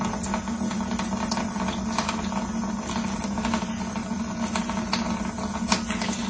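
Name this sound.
food handling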